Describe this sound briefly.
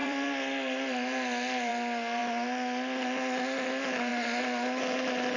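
Modified garden tractor's engine running at high, steady revs under full load as it drags a weight-transfer sled down the dirt track.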